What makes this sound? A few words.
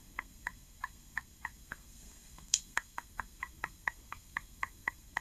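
tapping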